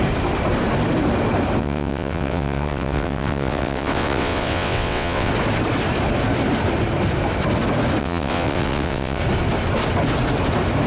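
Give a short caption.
Bangladesh Railway passenger coaches running past at close range without stopping: a loud, steady noise of wheels on rail, with the clickety-clack of wheels passing over the rail joints.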